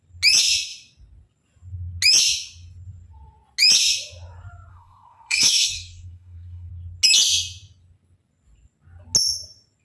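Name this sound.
lovebird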